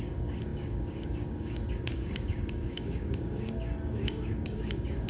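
Repeated short, high squeaks, two or three a second, from a rebuilt 2008 Harley-Davidson Fat Bob front brake master cylinder as its lever is pumped by hand to push fresh brake fluid through the bore. There is a low steady hum under the squeaks.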